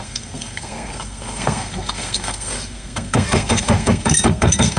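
A utensil beating rapidly against a bowl, about eight quick strikes a second, starting about three seconds in.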